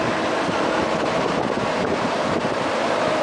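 Combilift all-wheel-drive four-way forklift running as it drives past, with a steady whine over its motor noise and wind buffeting the microphone.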